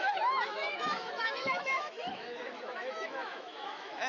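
Chatter of a crowd of teenage girls talking and calling out over one another, excited and celebrating, growing a little quieter toward the end.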